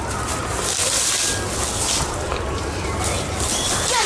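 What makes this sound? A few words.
leaf rake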